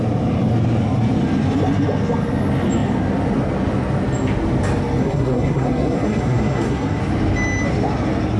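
Steady din of a crowded indoor queue: indistinct overlapping chatter over a constant low rumble.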